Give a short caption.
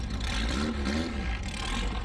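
Lamborghini Huracán's 5.2-litre V10 running at low speed, a steady deep rumble.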